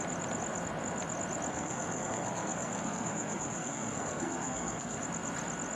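A cricket trilling in a fast, even string of high pulses, broken briefly about half a second in, over a steady low background rumble.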